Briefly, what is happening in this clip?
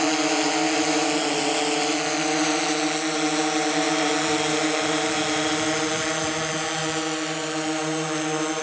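DJI S1000+ octocopter's eight rotors humming as it hovers, a steady pitched drone of motors and propellers.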